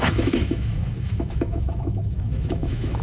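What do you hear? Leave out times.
Small clicks, taps and scrapes of a metal hex tool turning the screw in the base of a CO2 pistol magazine to seat a CO2 capsule, with a few sharper knocks of the magazine and tool against each other and the table.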